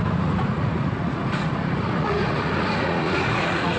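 Steady road traffic noise, a low hum of passing vehicles, with faint voices in the background.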